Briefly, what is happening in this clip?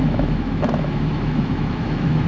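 Car driving along: a steady low engine and road rumble.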